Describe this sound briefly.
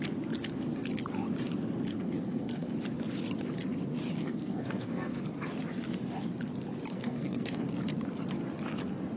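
A dog chewing and gnawing on raw pork skin held close to the microphone: wet mouth sounds with many small, irregular clicks of teeth.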